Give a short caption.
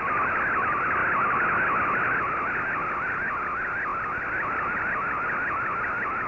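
Shortwave digital-mode picture transmission in MFSK64, received on an Icom IC-R8600: a continuous, fast, dense warbling tone over radio hiss as image data is sent line by line. It swells slightly in loudness a couple of times, with shortwave fading.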